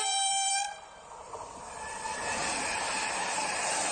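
Electric multiple unit sounds one short horn blast, about a second long, then passes close by with a building rush of wheels on rails.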